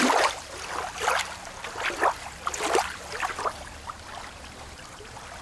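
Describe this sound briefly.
Irregular short splashes and sloshes of water over a steady low wind rumble.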